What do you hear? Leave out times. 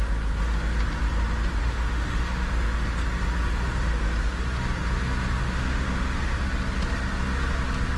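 Engine of a homemade karakat all-terrain vehicle running steadily while driving, a loud low drone.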